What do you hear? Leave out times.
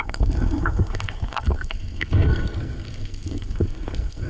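Underwater sound picked up through an action camera's housing.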